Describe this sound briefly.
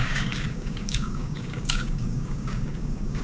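Close-up eating mouth sounds: irregular chewing and wet smacks.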